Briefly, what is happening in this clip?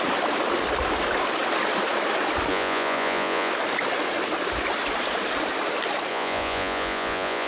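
Shallow river water running over granite stones in small rapids.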